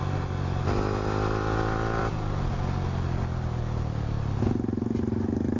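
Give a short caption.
Yamaha R15M's single-cylinder engine through an aftermarket SC Project exhaust, riding under way, its loud note rising and falling in pitch several times as the revs change.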